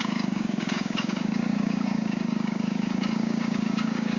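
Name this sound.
farm machine engine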